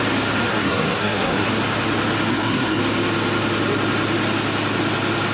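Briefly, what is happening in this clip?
An engine-driven machine running steadily at constant speed: a low hum with a faint, steady high whine above it.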